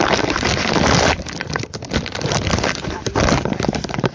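Plastic bag crinkling and rustling right against the phone's microphone as the phone is slipped inside it. The dense rustle cuts off suddenly about one and a half seconds in, giving way to scattered rubs and handling knocks.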